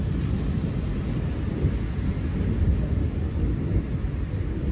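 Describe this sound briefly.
Thunder rumbling over steady rain.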